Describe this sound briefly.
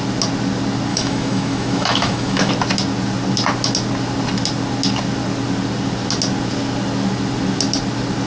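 Scattered clicks of a computer mouse and keyboard keys, single and in quick pairs, over a steady low hum.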